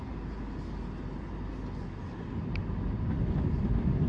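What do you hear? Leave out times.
Car engine and tyre noise heard from inside the cabin while driving slowly.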